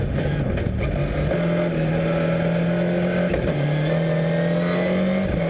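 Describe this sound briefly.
Ford Focus rallycross Supercar's turbocharged four-cylinder engine heard from inside the cabin, revving hard and dropping back again and again as it shifts gears and lifts for corners.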